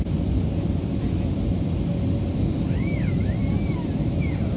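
Steady low roar inside an Airbus A320 cabin on approach: engine and airflow noise heard from a window seat over the wing.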